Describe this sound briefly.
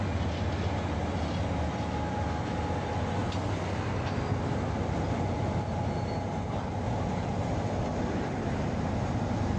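Three KiwiRail diesel-electric locomotives heading a freight train pass close by, their engines running under load over the steady rumble of wheels on rail.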